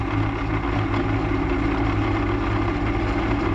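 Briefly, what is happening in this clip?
ATV engine running steadily while riding along a gravel road, with tyre noise from the gravel underneath.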